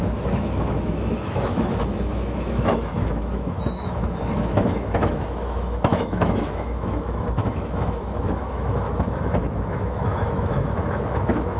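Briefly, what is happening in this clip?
Underground colliery train running along its track: a steady noise of wheels on rails over a low hum, broken by frequent irregular clicks and knocks.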